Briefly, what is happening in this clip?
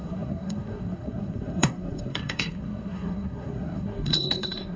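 Hand hammer striking hot steel on an anvil.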